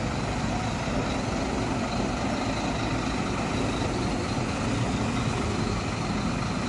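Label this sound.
bus engine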